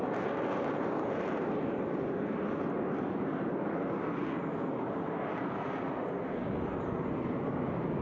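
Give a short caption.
Steady jet noise from the Frecce Tricolori's Aermacchi MB-339 jets flying their display overhead, an even rushing sound that holds at one level.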